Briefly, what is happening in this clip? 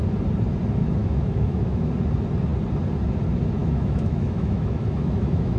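Cabin noise inside an Embraer ERJ-175 airliner on approach: a steady, deep rumble of its wing-mounted GE CF34-8E turbofan engines and the airflow past the fuselage, unchanging throughout.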